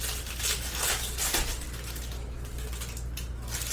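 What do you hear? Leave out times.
Foil trading-card pack wrappers being torn open and crinkled while baseball cards are handled: an irregular run of short crinkles and snaps over a steady low hum.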